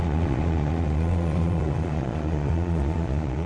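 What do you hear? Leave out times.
Highway coach heard from inside its cabin: engine and road noise as the bus drives through town.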